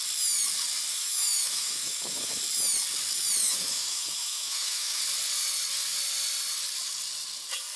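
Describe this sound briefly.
Belt grinder running steadily while a stabilized wood handle block is ground against the belt to its marked outline.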